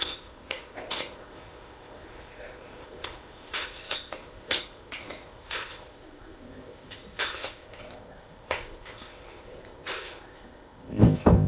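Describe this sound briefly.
Metal clicks and clinks from a socket wrench on an extension bar, worked in short runs as bolts are tightened into a Hyundai Atos engine block.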